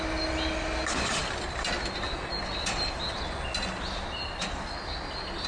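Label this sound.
birds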